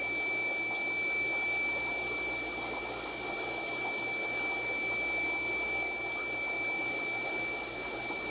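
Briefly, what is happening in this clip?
Aquarium pump running: a steady rushing hum with a constant high whine.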